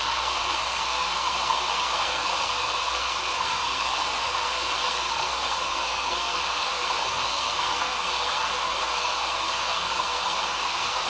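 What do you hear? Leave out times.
Steady rushing hiss of water in a storm drain pipe, with a faint low hum beneath.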